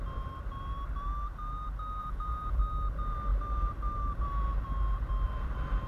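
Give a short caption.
Paragliding variometer beeping in a fast stream, its pitch slowly rising and falling with the climb rate as the glider circles in a thermal, over wind rushing on the microphone.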